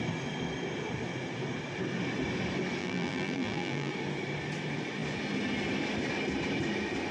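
PKP Intercity passenger coaches passing close by a platform: a steady rumble of wheels on the rails with no break, as carriage after carriage goes by.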